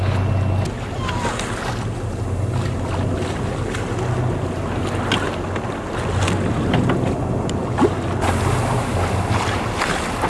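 Low, steady hum of a boat's engine with wind buffeting the microphone and the wash of the sea, broken by a few short clicks.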